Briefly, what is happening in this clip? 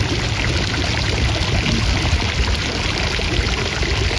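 Steady rush of flowing, pouring water.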